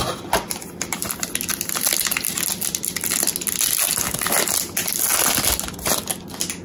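Foil wrapper of a Topps Stadium Club baseball card pack being torn open and crinkled by hand: a rapid run of crackles that grows louder through the middle and dies away near the end.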